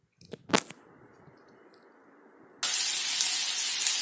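Chopped ginger and garlic sizzling in hot oil in a kadai; the steady sizzle starts suddenly about three seconds in. Before it, a few sharp knocks sound about a second in.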